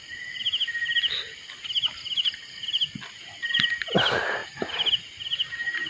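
Night chorus in a field: short chirps of a few rapid pulses repeat every half second or so, with short steady high notes between them. About four seconds in comes a brief louder rustling scuffle as the hooked catfish is handled.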